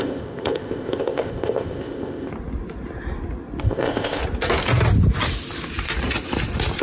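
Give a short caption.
Cardboard toy box and clear plastic blister tray being handled and unpacked: irregular rustling, crinkling and light taps of plastic.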